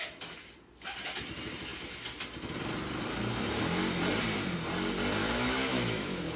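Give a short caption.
Bajaj Pulsar RS200's single-cylinder engine running and being blipped up and down on the throttle again and again, on a bike with a misfire that is put down to a faulty fuel pump.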